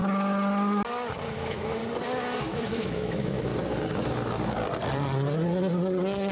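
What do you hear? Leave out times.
WRC Rally1 cars, Toyota GR Yaris and Ford Puma with turbocharged 1.6-litre four-cylinder engines, flat out on a gravel stage.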